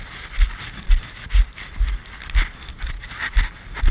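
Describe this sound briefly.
Dog sled moving over snow behind its dog team.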